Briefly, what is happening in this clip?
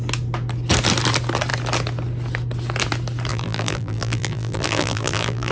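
Plastic candy bag of wrapped lollipops crinkling and tearing as it is handled and opened.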